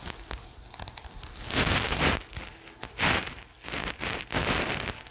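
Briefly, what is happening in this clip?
Phone handling noise picked up by the phone's own microphone: irregular light taps and clicks of fingers on the touchscreen.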